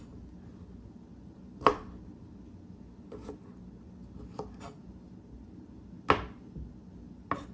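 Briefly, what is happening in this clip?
Kitchen knife cutting broccoli on a plastic cutting board: a handful of separate knife knocks on the board.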